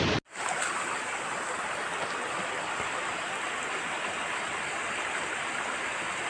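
A louder rush of noise that cuts off abruptly under half a second in, then a faint, steady hiss of outdoor background noise.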